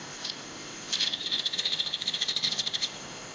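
A songbird: one short high chirp about half a second in, then a rapid, even, high-pitched trill lasting about two seconds.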